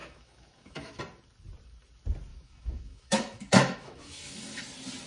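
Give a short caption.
Off-camera kitchen handling.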